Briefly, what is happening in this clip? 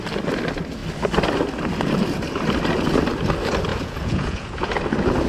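Riding noise from a mountain bike going down a wet, muddy trail: wind buffeting the camera microphone over the rumble and rattle of the bike.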